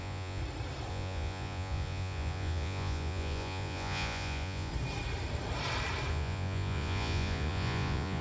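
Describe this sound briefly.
Airbus A320 jet engines at take-off power during the take-off roll: a loud, steady low rumble.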